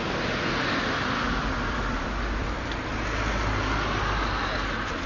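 Road traffic on a city street: cars passing, tyre and engine noise swelling and easing, over a low rumble.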